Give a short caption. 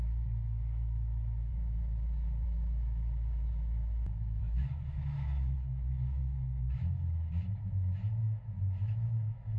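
Stock car engine heard from inside its stripped cabin. It idles steadily.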